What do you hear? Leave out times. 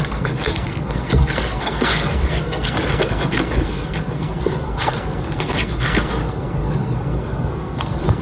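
Plastic mailer bag rustling and crinkling as it is slit with a small knife and handled, in many short scratchy bursts.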